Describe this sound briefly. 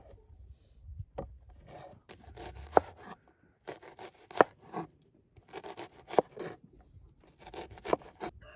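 Cleaver chopping an onion on a wooden board.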